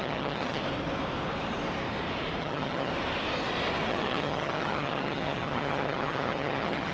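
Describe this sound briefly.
Jet engines of a Boeing 777-200ER airliner coming in to land: a loud, steady rushing noise.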